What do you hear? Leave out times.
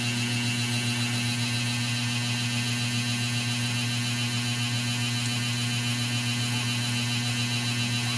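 Steady electrical mains hum with an unchanging pitch.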